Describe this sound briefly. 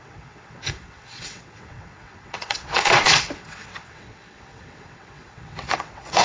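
Plastic packaging handled and set down on a cutting board: clicks, taps and crinkles of a clamshell fruit pack and wrappers.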